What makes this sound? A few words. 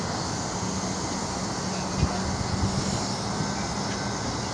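outdoor ambience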